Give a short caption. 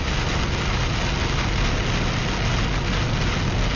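Steady road noise inside a vehicle driving at highway speed: a low engine drone and tyre roar, with the hiss of rain on the vehicle.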